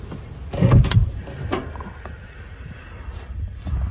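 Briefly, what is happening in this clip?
Thumps and knocks of someone moving about and handling things inside a small wooden cabin.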